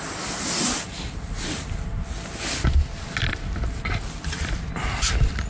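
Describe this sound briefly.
Wind buffeting the microphone in a low rumble, with several sharp knocks and clicks of handling gear.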